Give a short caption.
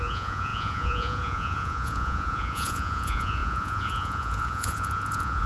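Brood X periodical cicadas singing in chorus, a steady unbroken drone, with birds chirping over it now and then.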